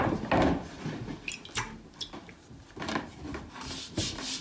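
A wet round brush rubbing and squishing over the rind of an alpine cheese wheel as it is smeared, the routine daily rind care during ripening, with small clicks of handling. About half a second in there is one sharp knock as the wheel is handled on the wooden board.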